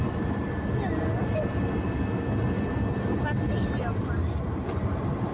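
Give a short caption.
Car engine and tyre noise heard from inside the cabin while driving on smooth fresh asphalt.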